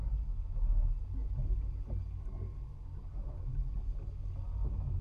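Low, uneven wind rumble buffeting the microphone above a small fishing boat at sea, with a brief bump near the end.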